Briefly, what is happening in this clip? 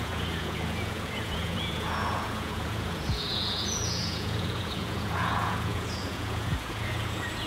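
Steady hiss of water, with a few short high bird chirps scattered through.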